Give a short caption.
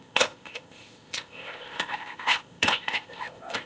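Tech Deck fingerboard clacking on a wooden tabletop: a dozen or so sharp, irregular clicks as the board is popped, flipped and landed under the fingers.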